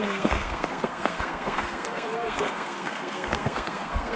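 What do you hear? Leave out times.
Footsteps crunching on a dirt forest trail, irregular knocks, with faint voices talking quietly now and then.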